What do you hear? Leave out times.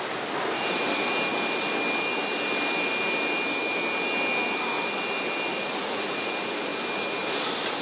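Ammunition-plant machinery running.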